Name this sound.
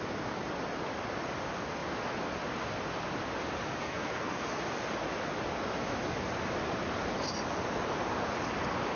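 surf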